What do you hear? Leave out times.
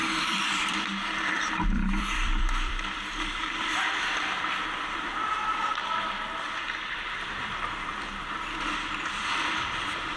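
Ice hockey play on a rink.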